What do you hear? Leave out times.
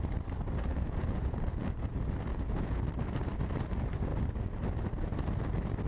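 Steady wind rush and buffeting on a microphone mounted on the roof of a moving car, over the low rumble of the car travelling down the runway.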